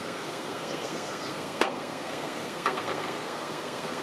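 Steady outdoor rushing noise, with two sharp knocks about a second apart near the middle and a few faint high chirps early on.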